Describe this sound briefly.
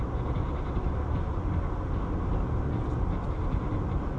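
Steady road noise inside a car cruising at highway speed: a constant low rumble of tyres and engine.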